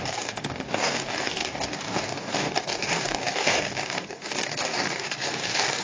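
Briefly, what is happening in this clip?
Cereal box and its plastic liner bag being forced open by hand.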